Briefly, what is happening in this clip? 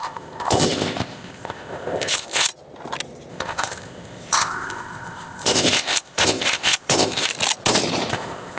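A string of 12-gauge pump shotgun blasts from a Remington 870.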